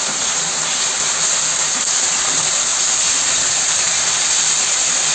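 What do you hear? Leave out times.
Spice-coated koi fish frying in hot soybean oil in a nonstick pan.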